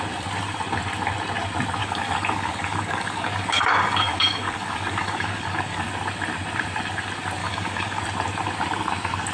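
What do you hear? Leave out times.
Elephant yam slices deep-frying in a pot of hot oil, the oil bubbling with a steady hiss. A few sharp clicks break through.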